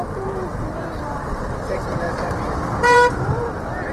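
A single short horn toot about three seconds in, over shouting voices of players and spectators across the field.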